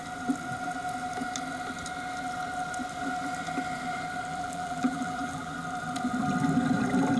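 Underwater reef ambience recorded through the camera's housing: a steady hum of several tones with scattered faint clicks. A low rumble swells near the end.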